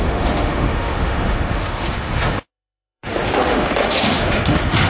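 Skateboard rolling on smooth concrete with a steady wheel rumble. The sound cuts out for about half a second, then several sharp clacks and knocks follow as the board pops and strikes a concrete ledge.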